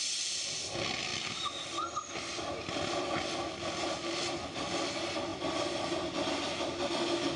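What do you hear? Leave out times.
Small narrow-gauge steam locomotive hissing steam from its cylinder drain cocks.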